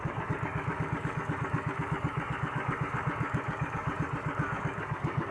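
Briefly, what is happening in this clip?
Small engine of an outrigger banca running steadily with a rapid, even pulsing beat.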